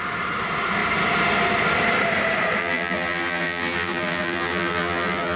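CFL class 4000 (Bombardier TRAXX) electric locomotive passing close by, apparently running light: the rumble of wheels on rail with a whine of several steady tones from its drive, loudest about one and a half seconds in, then slowly fading.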